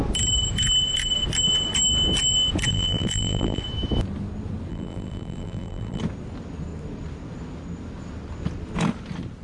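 Handlebar bicycle bell rung about eight times in quick succession over some four seconds, each strike ringing on at a steady pitch. Then rolling noise and wind on the microphone, with a single sharp knock near the end.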